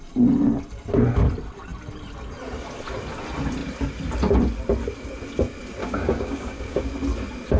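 Water splashing and gurgling in a kitchen sink and its drain, in irregular bursts. A steady rush of running water joins in about two seconds in.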